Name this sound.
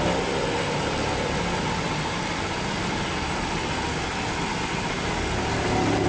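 motorcycle engine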